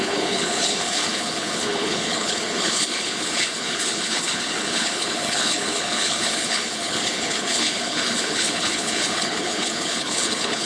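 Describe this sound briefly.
Vacuum cleaner running, its hose nozzle sucking dirt and sand out of an electric boat motor's housing.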